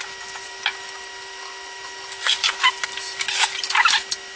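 Light handling noise on the metal chassis and circuit boards of an opened HP 3438A multimeter, from hands and small tools: a couple of short clicks, then a run of brief scrapes and rubs from about halfway through, over a faint steady hum.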